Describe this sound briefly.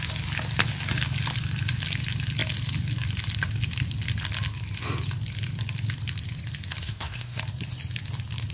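Punai (green pigeon) deep-frying in hot cooking oil in a wok: a steady sizzle with many small pops and crackles, easing slightly as it goes on, as the birds finish cooking.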